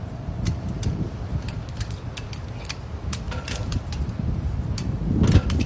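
Scattered sharp clicks and clinks on a metal flagpole while a man climbs it, with a louder cluster about five and a half seconds in, over a steady low rumble.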